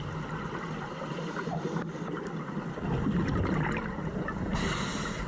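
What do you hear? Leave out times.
Scuba regulator breathing underwater.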